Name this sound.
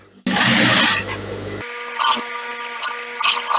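sewing machine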